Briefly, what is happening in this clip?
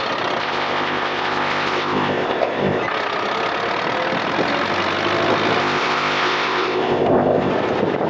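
Ursus C-355 tractor's four-cylinder diesel engine running through a tall vertical exhaust stack on a muffler test.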